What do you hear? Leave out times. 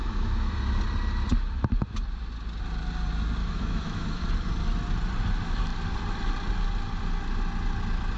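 Racing kart engine running hard, heard from a chin-mounted helmet camera with wind noise.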